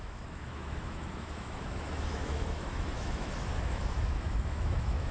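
Low, steady rumble of an approaching Hitachi diesel-electric locomotive mixed with road traffic noise, growing slowly louder.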